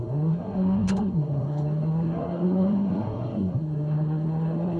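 Kia Ceed GT's 1.6-litre turbocharged four-cylinder engine pulling hard under full-throttle acceleration, heard from inside the cabin. The engine note climbs, then drops sharply at two upshifts, about a second in and about three and a half seconds in.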